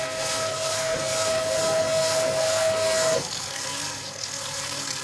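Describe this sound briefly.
Milling machine's head being driven back down its column by motor.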